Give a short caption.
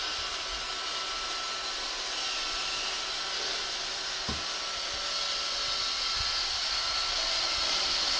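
iRobot Roomba 570 robot vacuum cleaning carpet: a steady whir and hiss from its vacuum motor and brushes, with a faint steady whine, slowly growing louder and softer a few times as it moves about.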